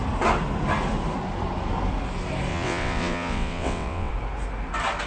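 Road traffic, cars and motorbikes running along the street, a steady low rumble, with a few brief knocks and clatters on top.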